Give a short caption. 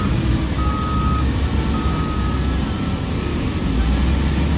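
Heavy diesel engines of a wheel loader and excavators running, their pitch rising and falling with the work.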